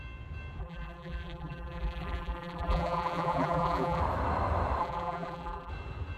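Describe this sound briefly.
Grade crossing warning bell ringing steadily and evenly as a train approaches and passes.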